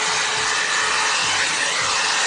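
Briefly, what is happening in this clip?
Hot-air round blow brush running steadily.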